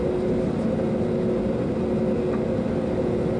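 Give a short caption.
Steady droning cabin noise inside an Airbus A320neo on the ground, with a low steady hum and a faintly pulsing tone running under it.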